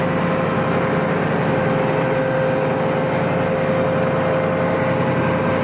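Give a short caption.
River ferry's diesel engine running steadily under way: a loud, even drone with a steady humming tone.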